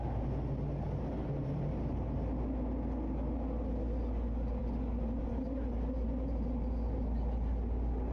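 Nagahori Tsurumi-ryokuchi Line linear-motor subway train running between stations, heard from inside the carriage: a loud, steady running rumble. A low hum gives way about two and a half seconds in to a higher steady tone.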